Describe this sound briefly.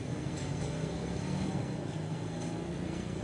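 Steady low rumble of passing road traffic and vehicle engines.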